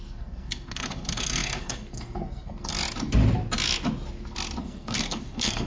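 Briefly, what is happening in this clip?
Hand ratchet wrench being worked in short strokes.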